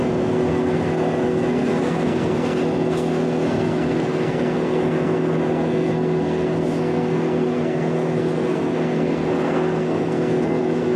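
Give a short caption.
Double-stack intermodal container cars rolling past on the rails: a steady, even rumble of wheels with a steady hum under it.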